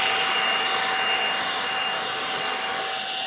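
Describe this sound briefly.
Handheld leaf blower running, blowing debris off a compact tractor.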